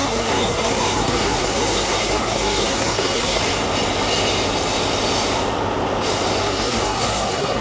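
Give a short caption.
Train rolling slowly over curved track and points with a steady rumble.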